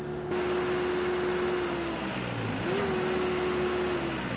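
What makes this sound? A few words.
wood chipper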